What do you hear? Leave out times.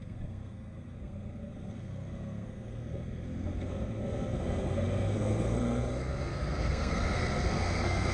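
Motorcycle engine accelerating out of a hairpin bend.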